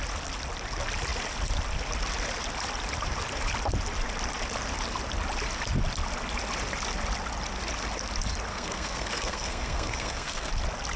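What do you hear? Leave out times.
Kayak being paddled on a river.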